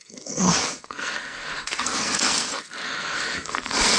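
A fabric shoulder bag being handled and unzipped, a continuous rustling and rasping with short breaks about 1 and 3 seconds in.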